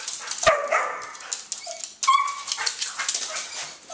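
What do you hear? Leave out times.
Two excited dogs, a Weimaraner and a tan short-haired dog, barking and yipping in four sharp outbursts, with a busy patter of clicks and scuffles in between. They are worked up while their food is being got ready.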